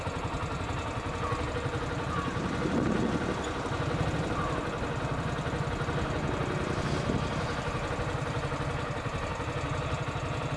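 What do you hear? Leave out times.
Vehicle engine running steadily while moving, heard from on board with road and wind noise.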